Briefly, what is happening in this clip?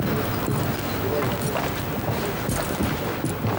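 A person's footsteps through a small cabin.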